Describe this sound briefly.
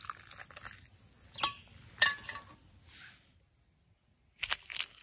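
Outdoor nature ambience.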